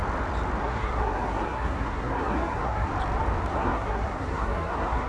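Steady distant traffic noise: a low, even rumble with no single event standing out, and a few faint high chirps.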